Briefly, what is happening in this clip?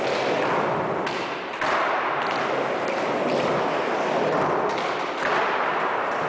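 Skateboard on a plywood bank ramp: wheels rolling over the wood.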